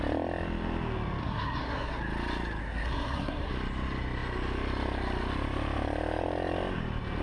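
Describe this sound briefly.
A 125cc four-stroke single-cylinder pit bike engine running while the bike is ridden along a dirt trail, its pitch rising and falling as the throttle is opened and closed.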